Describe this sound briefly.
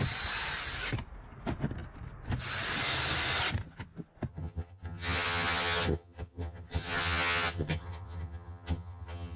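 Clicks and rattles of plastic car-interior trim being handled and fitted.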